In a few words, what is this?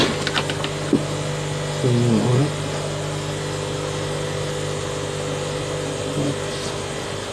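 electrical hum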